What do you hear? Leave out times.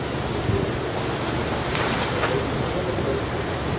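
Steady outdoor background hiss.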